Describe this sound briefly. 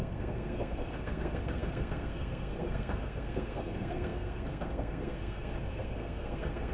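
Passenger train running steadily along the track, a continuous low rumble with scattered light clicks of the wheels and carriage.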